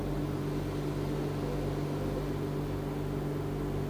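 A steady low hum with a faint even hiss behind it, unchanging throughout, with no bell or other struck sound.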